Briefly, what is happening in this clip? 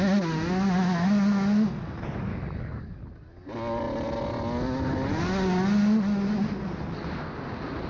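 Suzuki RM 125 two-stroke motocross bike with a Pro Circuit exhaust, ridden hard: the engine note rises again and again as it revs out through the gears.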